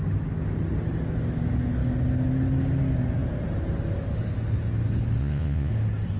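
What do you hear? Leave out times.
Low, steady engine rumble of a motor vehicle, its pitch stepping up or down a few times, with a few faint rising and falling tones above it.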